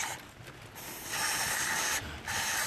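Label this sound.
blowing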